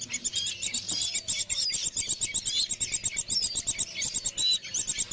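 Many caged birds chirping and twittering at once: a dense run of rapid, overlapping high chirps and short swooping whistles.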